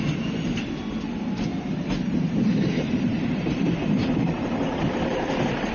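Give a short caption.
Passenger coaches rolling past along a platform: a steady rumble of wheels on rails with clicks over the rail joints, fading as the train pulls away.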